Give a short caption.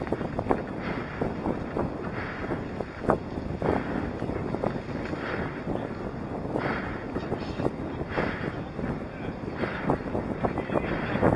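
Mountain bike riding over a rough dirt track, heard through a helmet camera: tyres on gravel and dirt, frequent knocks and rattles from the bike over bumps, with wind buffeting the microphone.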